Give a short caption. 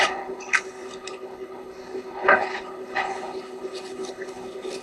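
Cleaning tissue and a swab stick rubbing and scratching on a lens element in its ring, making many faint scratchy ticks.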